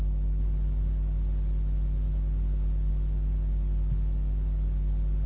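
Steady electrical mains hum: a low, unchanging drone with a stack of evenly spaced overtones, and no speech over it.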